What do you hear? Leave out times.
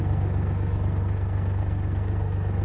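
Narrowboat engine idling steadily while moored, a low even hum with a fine regular pulse.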